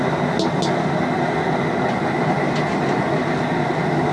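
Steady rushing noise of a propane burner firing under a large stockpot, with two faint clicks a little over half a second in.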